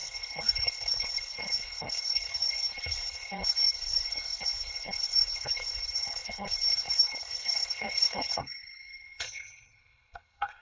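Alarm clock ringing loudly and without a break, then cutting off suddenly about eight and a half seconds in. A few sharp clicks follow.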